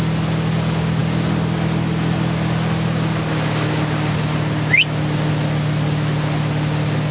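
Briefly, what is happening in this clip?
Wakeboard tow boat's engine running steadily at speed, a low drone.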